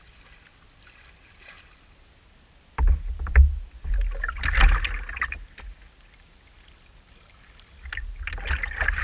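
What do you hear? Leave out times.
Water lapping and splashing against the hull of a Traxxas Spartan RC boat, heard close up from its onboard camera, with no motor running.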